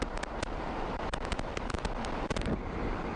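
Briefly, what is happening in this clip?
Strong gusty wind buffeting the camera microphone on a Honda GoldWing motorcycle riding at highway speed. It makes a steady heavy rush with scattered crackling pops, over the bike's road noise.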